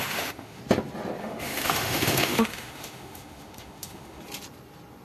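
Hot rice water poured out of a steel pot into a plastic colander in a steel sink, splashing. A knock comes about half a second in, then a second pour as the boiled rice slides out, and after that only a faint steady hum and a couple of small ticks.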